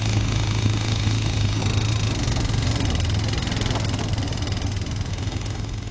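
Yamaha quad bike (ATV) engine running steadily with a deep, even hum while riding along a paved lane; the sound fades out near the end.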